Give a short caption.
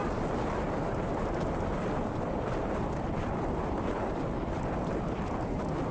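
Wind buffeting the microphone of a camera riding on a moving mountain bike: a steady, loud rush of noise, heaviest in the low end, with no let-up.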